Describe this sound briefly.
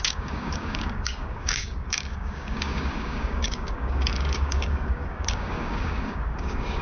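Small hard objects being handled.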